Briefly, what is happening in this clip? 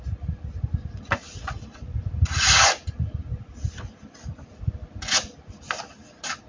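Cold Steel Pro Lite Sport folding knife slicing through a sheet of printer paper.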